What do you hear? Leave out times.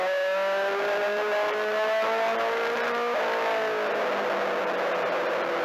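Four-cylinder Mini-Stock race car engine heard from inside the car at racing speed.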